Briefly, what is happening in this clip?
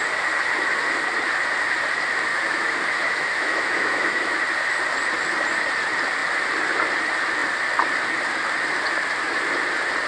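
Steady rushing of a stream running through the whole stretch.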